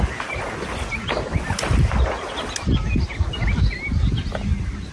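Small birds chirping and twittering over a low, uneven rumble, with two sharp clicks about one and a half and two and a half seconds in.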